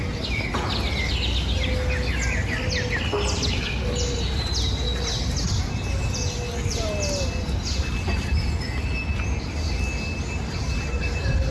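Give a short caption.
Many small birds chirping and trilling in the park trees, over a steady low rumble of city traffic.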